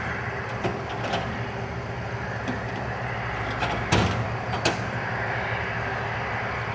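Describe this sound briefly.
Small powered aircraft tug at a biplane's tail wheel, running steadily, with a few sharp clanks and rattles.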